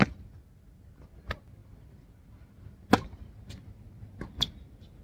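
Tennis ball impacts on an outdoor hard court: sharp single pops of racket strikes and ball bounces, about six in all. The two loudest come about three seconds apart and fainter ones fall between them.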